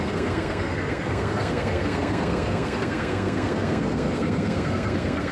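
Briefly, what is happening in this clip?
Freight train passing close by behind a DB Cargo electric locomotive.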